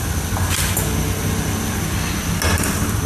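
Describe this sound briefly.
Milk poured into a steel saucepan, with about five sharp metallic clinks and knocks of utensils against the pan.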